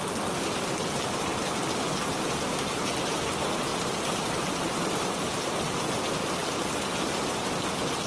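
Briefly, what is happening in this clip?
Steady rain falling: an even hiss made of many small drop ticks, unchanging throughout.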